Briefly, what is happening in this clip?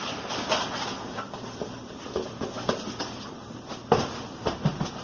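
Scattered rustling and soft knocks as a large diamond painting canvas is handled and rolled up backwards.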